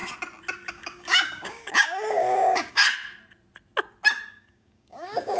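Long-haired Chihuahua barking several times in short, sharp yaps, with one longer bark in the middle.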